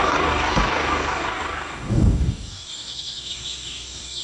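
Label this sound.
toy motor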